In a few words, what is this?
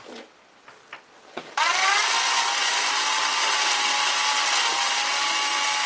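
power screwdriver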